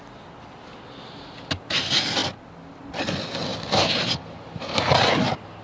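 The cork-borer awl of a cheap multitool being twisted and ground into hard seasoned wood: a small click, then four short scraping grinds of about half a second each.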